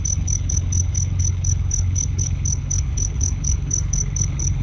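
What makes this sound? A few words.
insect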